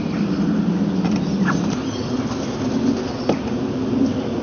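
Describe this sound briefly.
Woodland birdsong.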